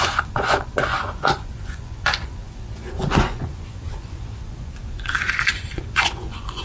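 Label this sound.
slime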